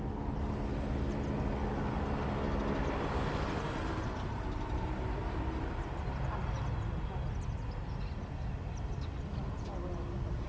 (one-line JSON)
{"title": "青螺村, Huxi Township - In the square", "date": "2014-10-21 17:30:00", "description": "In the square, in front of the temple, Birds singing, Small village\nZoom H2n MS +XY", "latitude": "23.60", "longitude": "119.65", "altitude": "4", "timezone": "Asia/Taipei"}